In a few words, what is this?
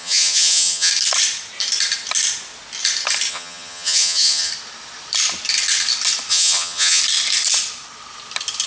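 ball maze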